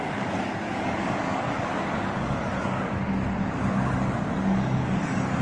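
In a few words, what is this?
motor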